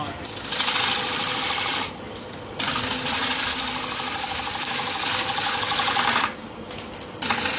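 Wooden disc spinning on an electric belt-driven lathe, with a hand-held turning chisel scraping and cutting into its face. The rough cutting noise comes in long passes and breaks off twice for about a second, leaving the lathe running on its own.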